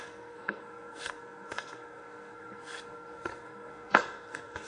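Hockey trading cards handled and flipped through by hand: light, irregular clicks and slides of card stock, over a faint steady hum.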